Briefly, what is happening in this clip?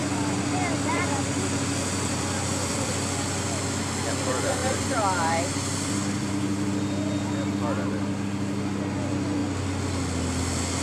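High-reach demolition excavator's diesel engine running steadily as its boom and grapple work, its engine note shifting a couple of times.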